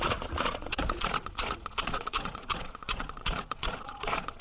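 Wooden pestle pounding in a clay mortar, crushing red chillies and long beans: a quick, irregular run of knocks.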